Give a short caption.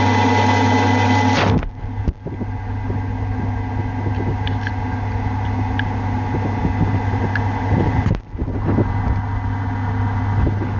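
Milling machine running with a steady hum as a 1/8-inch end mill cuts through a casting.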